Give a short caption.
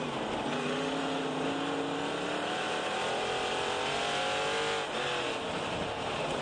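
Dirt modified race car's 358 small-block V8 at racing speed, heard from inside the cockpit.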